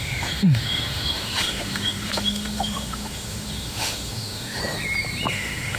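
Outdoor riverside background of birds and insects chirping, with a few light knocks. About half a second in comes one short, loud sound falling in pitch.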